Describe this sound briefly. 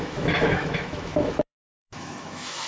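Tomato-and-onion masala sizzling in oil in a pot while it is cooked down to dry off its water, with a wooden spoon scraping and stirring through it now and then.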